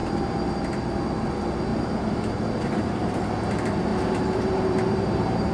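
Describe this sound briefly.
Steady engine and road noise heard inside a coach's cabin as it drives along, with a faint engine tone slowly rising in pitch.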